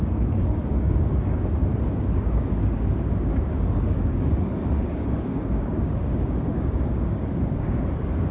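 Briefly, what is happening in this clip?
Metro escalators running: a steady low rumble of their machinery that does not change from the ride up through the top landing.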